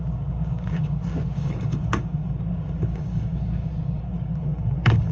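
Pliers gripping and working a metal rivet on a leather bag's handle tab, giving a few small metallic clicks and a sharper click near the end, over a steady low hum.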